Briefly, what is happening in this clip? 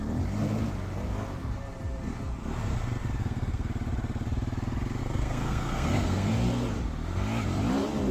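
Enduro dirt bike engine revving up and down over and over.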